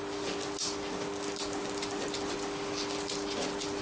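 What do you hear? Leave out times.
Irregular small clicks and crackles of a knife blade working under dried piped icing and the thin plastic sheet it is being lifted from, over a steady hum.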